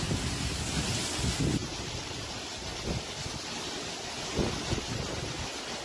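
Heavy downpour: a steady hiss of rain, with wind gusting against the microphone in low swells several times.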